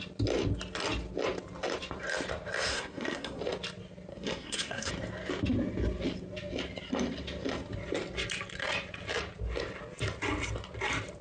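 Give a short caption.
Close-up eating sounds: chewing and mouth sounds while eating chicken biryani by hand, with fingers picking rice and chicken off a plate in many small irregular clicks and scrapes.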